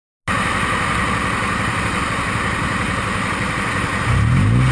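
After about a second of silence, a motorcycle engine running steadily, heard from a camera mounted on the bike; near the end the engine revs briefly, rising in pitch.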